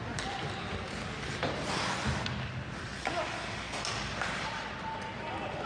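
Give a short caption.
Ice hockey play in a rink: sharp irregular clacks of sticks and puck striking the ice and boards over a steady background of arena noise, with scattered shouts from spectators and players.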